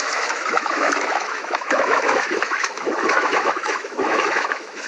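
Water splashing and sloshing in a hole cut in lake ice, stirred up by a person who has just jumped in.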